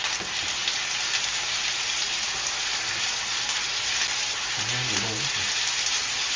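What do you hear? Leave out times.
Chicken breast steaks sizzling steadily in a frying pan.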